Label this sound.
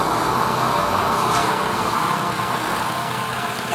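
balloon burner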